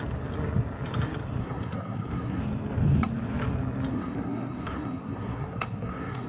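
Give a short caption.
Bicycle being ridden over pavement: steady tyre and rolling noise with many scattered short clicks and rattles from the bike.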